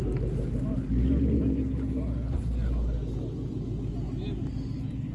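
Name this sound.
car engine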